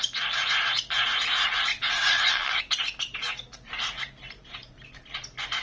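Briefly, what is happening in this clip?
Baby cockatiel chick giving raspy, hissing begging calls as it is syringe-fed hand-feeding formula.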